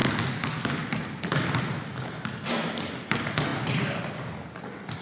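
Basketball bouncing on a hardwood gym floor in an irregular run of knocks during play, with short high sneaker squeaks in between.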